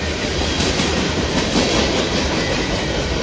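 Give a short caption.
A train's cars rolling past on the rails, a steady loud rumble that goes on without a break.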